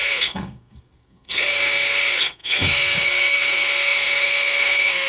Sound effects > Objects / House appliances
TOOLPowr-Samsung Galaxy Smartphone, CU Hammer Drill, Start, Run, Stop, Various Nicholas Judy TDC
A hammer drill starting, running and stopping various times.
hammer-drill, Phone-recording, run, speed, start, stop, various